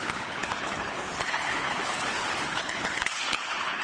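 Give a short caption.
Ice hockey play: a steady hiss of skate blades on ice.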